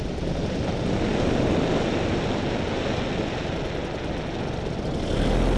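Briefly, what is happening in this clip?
Paramotor engine and propeller running under power, with wind noise on the microphone.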